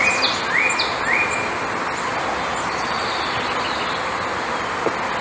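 Honeybees buzzing steadily around a freshly installed package-bee hive. A quick series of short chirps sounds in the first second and a half, and there is a single sharp tap about five seconds in.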